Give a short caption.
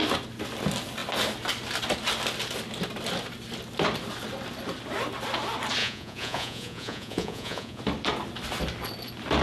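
Handling sounds of a cardboard gun box and a padded pistol pouch being opened and a revolver drawn out. Irregular rustles, clicks and light knocks of boxes on a glass counter, with a sharper knock late on.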